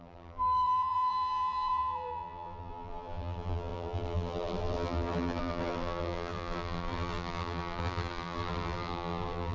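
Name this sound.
passenger train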